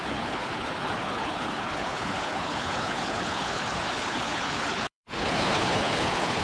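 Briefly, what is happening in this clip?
Steady rush of falling water from the Ginga and Ryusei waterfalls, in three stretches joined by two abrupt cuts.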